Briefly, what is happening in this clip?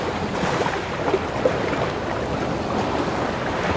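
Rushing water of the River Wye rapids, a steady noisy rush with wind buffeting the microphone in several louder swells.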